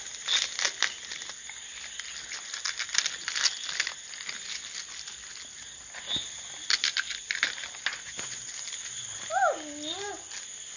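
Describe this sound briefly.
Brown paper and cardboard packaging crinkling and rustling in irregular crackles as hands wrap a small potted plant for shipping.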